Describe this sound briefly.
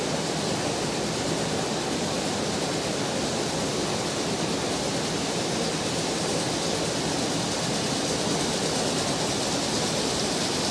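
Steady din of industrial machinery running in a tortilla production plant.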